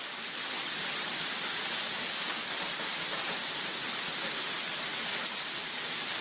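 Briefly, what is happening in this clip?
Hailstorm: hail mixed with rain pelting down heavily, a dense, steady hiss with no let-up.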